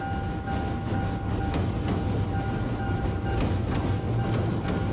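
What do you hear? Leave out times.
A Japanese level-crossing warning bell rings in a steady repeating pattern while an orange Ichibata Electric Railway electric train rolls across a steel girder bridge beside the crossing.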